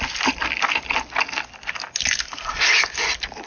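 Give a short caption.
Close-miked crunching and chewing of crispy fried chicken: repeated crisp bites into the coating with wet chewing between them, some bites much louder than the rest.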